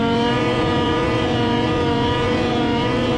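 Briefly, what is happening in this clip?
Ski-Doo MXZ X 850 snowmobile's two-stroke engine running at a steady speed under way, heard from the rider's seat.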